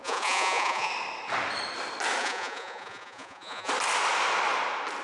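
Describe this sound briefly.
Squash rally.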